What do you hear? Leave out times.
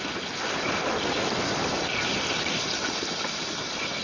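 Small waves washing up a sandy beach.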